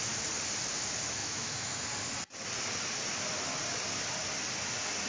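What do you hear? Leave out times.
Steady rush of water falling from an indoor artificial rock waterfall into its pond.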